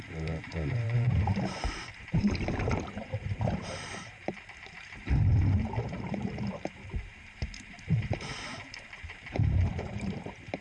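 Scuba diver breathing through a regulator underwater: a short hiss on each inhale followed by a low gurgling rush of exhaust bubbles, about three breaths. A muffled voice sounds through the regulator at the start, and a few small knocks come in between.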